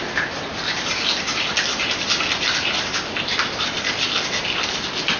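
Toothbrush bristles scrubbing a dog's teeth in quick, short back-and-forth strokes: a faint, rapid scratching.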